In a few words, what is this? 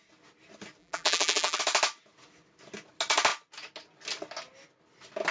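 hammer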